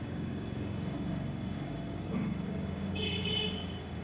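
Motor vehicle engine with a steady low rumble, and a brief horn toot about three seconds in.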